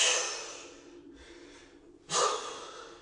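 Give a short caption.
A man breathing hard during single-arm kettlebell rows.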